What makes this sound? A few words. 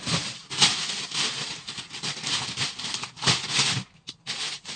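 plastic bag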